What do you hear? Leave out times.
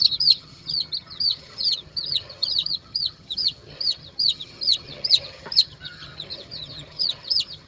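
Baby chicks peeping continuously.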